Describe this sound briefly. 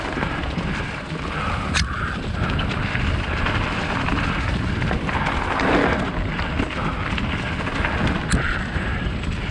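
Steady rumble of wind buffeting the microphone and tyres rolling over a dirt trail during a mountain bike ride, with three sharp clicks or knocks from the bike spread through it.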